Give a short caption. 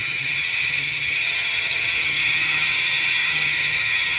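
Snowmobile engine running steadily as the sled travels along a trail, heard from aboard the machine.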